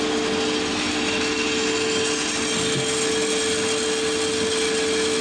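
Santoker R6 6 kg drum coffee roaster running with a steady hum and whir, with an occasional faint crack from the beans as first crack tails off.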